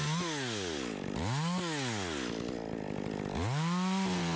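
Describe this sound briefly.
Chainsaw revving up and dropping back over and over after a brief lull, with a few longer stretches held at full speed while it cuts into pine wood.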